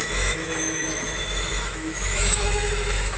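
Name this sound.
excavator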